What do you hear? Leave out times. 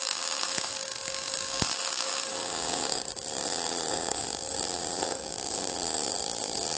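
MIG welding arc from a Lincoln Power MIG 260 running 0.035-inch ER70S-6 wire under 75/25 argon/CO2 shielding gas at 18.5 volts and 200 inches per minute on 5/16-inch steel.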